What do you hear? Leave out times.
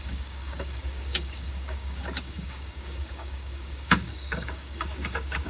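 Scattered light clicks and taps of a hand handling hoses and fittings in a Honda Acty's engine bay, over a steady low hum.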